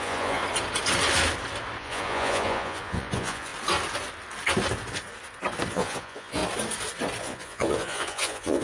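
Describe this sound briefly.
Styrofoam packing blocks and the cardboard box being handled during unpacking.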